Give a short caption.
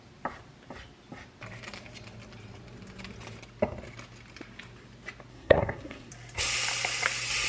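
A knife chops quickly on a cutting board, about six sharp strikes.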